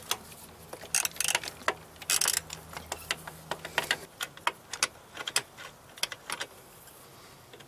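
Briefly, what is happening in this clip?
Socket ratchet on an extension working a bolt at an ATV's brake caliper.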